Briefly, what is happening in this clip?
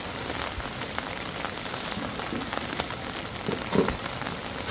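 Steady pattering of falling water, like rain on a hard surface.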